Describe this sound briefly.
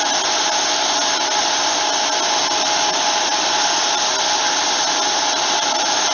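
Small high-intensity gas micro burner running full, its tube glowing red-hot.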